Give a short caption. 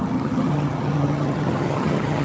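A car engine running steadily: a low, even hum whose pitch wavers slightly.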